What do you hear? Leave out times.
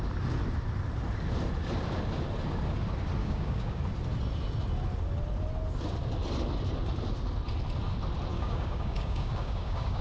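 Street traffic ambience: a steady low rumble.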